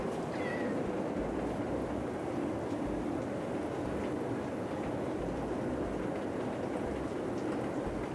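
Heavy downpour of rain, a steady dense hiss throughout, with a cat giving one short, high meow about half a second in.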